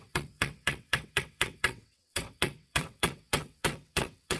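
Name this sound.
hammer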